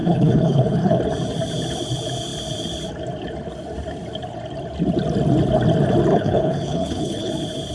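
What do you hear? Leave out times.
Scuba breathing heard underwater through a regulator.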